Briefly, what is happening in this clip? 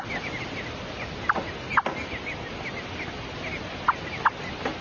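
Nestling songbirds begging to be fed.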